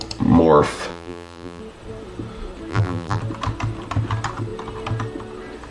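Typing on a computer keyboard: a quick, irregular run of key clicks starting about two and a half seconds in.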